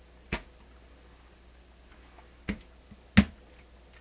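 Three sharp knocks from the wooden record player cabinet and its hinged lid being handled, about half a second, two and three-quarter seconds and three and a half seconds in, the last the loudest.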